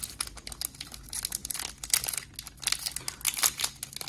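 Foil wrapper of a Magic: The Gathering Kaldheim Collector Booster pack crinkling in the hands: a dense, irregular crackle as the sealed pack is handled.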